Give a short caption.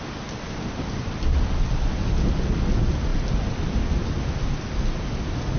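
Steady rain with thunder rolling several times. One peal is short and sharp.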